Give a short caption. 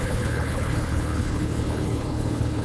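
Cessna 172's piston engine and propeller droning steadily in cruise flight, heard loud inside the cabin.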